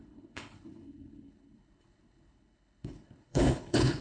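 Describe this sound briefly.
Eating sounds of plantain fufu being eaten by hand: a few soft, short sounds early on.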